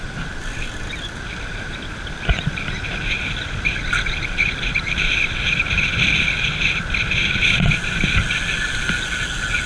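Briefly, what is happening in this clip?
Recumbent trike rolling along a paved trail: a low rumble of tyres on asphalt with scattered sharp knocks and rattles from the frame.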